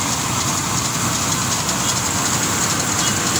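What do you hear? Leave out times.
Small tracked rice combine harvester running steadily while it cuts and threshes rice, its engine and machinery giving a constant, unbroken drone.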